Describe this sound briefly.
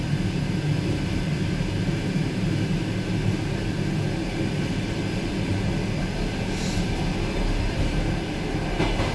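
ET2M electric multiple unit running on the line, heard from inside the car: a steady rumble of wheels on rails.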